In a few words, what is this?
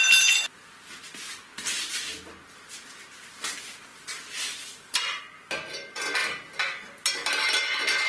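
reciprocating saw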